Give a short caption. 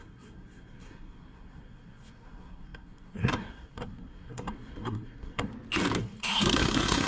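Milwaukee cordless impact wrench run in short bursts.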